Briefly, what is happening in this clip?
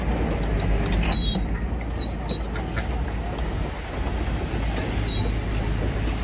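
Heavy earthmoving machinery at work: bulldozer and dump-truck diesel engines running with a steady low drone, with a few sharp knocks and several short high-pitched squeaks.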